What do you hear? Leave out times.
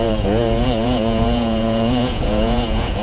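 Dirt bike engine revving up and down as the throttle is opened and eased off over and over while riding over rough ground.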